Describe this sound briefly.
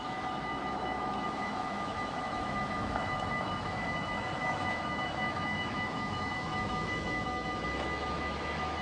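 Level-crossing warning bell ringing steadily.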